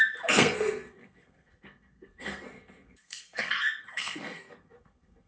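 Young women's wordless vocal sounds: a loud, sharp cry with a falling pitch right at the start, then several short breathy laughs over the next few seconds.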